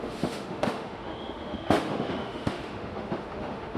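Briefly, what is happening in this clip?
Fireworks and firecrackers going off without a break: dense, irregular bangs and crackles.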